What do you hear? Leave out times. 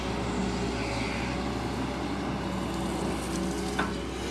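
Diesel engine of a SANY long-reach hydraulic excavator running steadily as the machine works its boom down into a well pit.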